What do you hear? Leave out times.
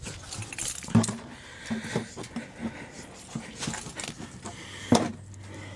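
Knocks and light rattling as an empty plastic oil container is handled and set in place under the car.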